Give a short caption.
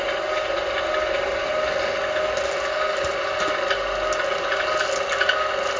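Vevor electric wire stripping machine running with a steady motor hum.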